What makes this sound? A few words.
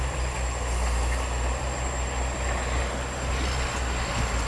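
motor grader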